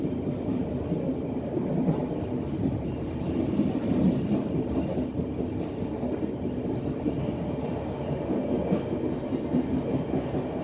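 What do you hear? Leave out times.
Matarmaja passenger train heard from its rear car, running on the rails while picking up speed: a steady rumble and clickety-clack of the wheels.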